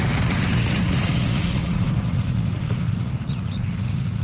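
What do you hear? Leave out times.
Light high-wing propeller aircraft's engine droning as it approaches low.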